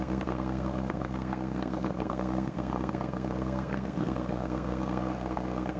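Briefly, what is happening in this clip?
M16 halftrack's White 160AX six-cylinder petrol engine idling steadily on its first run, heard at the open end of its exhaust pipe extension.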